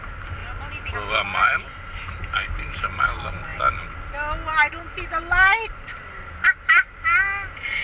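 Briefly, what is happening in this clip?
People talking inside a car cabin over the steady low rumble of the car driving through a road tunnel.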